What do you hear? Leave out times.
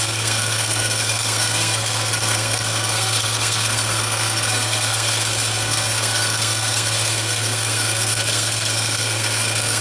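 MX-210V 8x16 benchtop metal lathe running steadily under a half-millimetre turning cut in aluminium: a constant motor and gear hum with the hiss of the cut.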